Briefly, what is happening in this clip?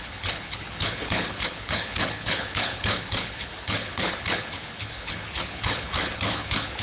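Stone mortar and pestle pounding garlic, coriander root and pepper into a paste.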